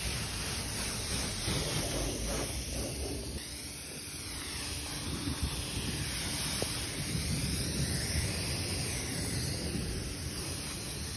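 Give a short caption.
Pressure washer spraying, its jet hissing steadily on the car's bodywork as it rinses off the snow foam.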